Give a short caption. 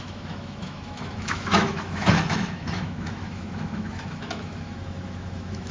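House demolition by an excavator: a steady low engine hum with a few crashes and cracks of wood debris.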